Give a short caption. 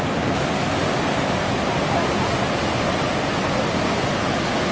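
Tidal rapids at flood tide: a steady, unbroken rush of churning white water.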